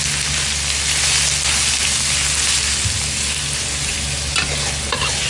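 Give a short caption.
Chopped onion sizzling in hot oil in a stainless steel wok, stirred with a metal spatula that clicks and scrapes against the pan a few times.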